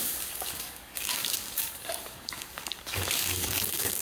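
Plastic packaging crinkling and rustling in short, uneven bursts, with a few small clicks. It grows busier about three seconds in.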